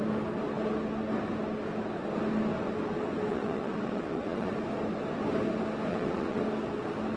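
Steady machinery hum on an underground train platform, from the parked SRT high-speed train's equipment and the station's ventilation. It has a constant low drone under an even rushing noise.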